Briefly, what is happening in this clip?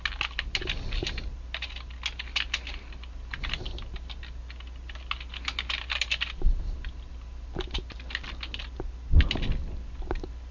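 Computer keyboard typing in several short bursts of key clicks with pauses between them, with a few louder key strokes, over a faint steady low hum.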